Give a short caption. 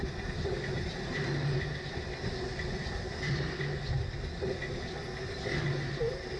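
2 ft 6 in narrow-gauge steam locomotive moving slowly on its own, running round its train.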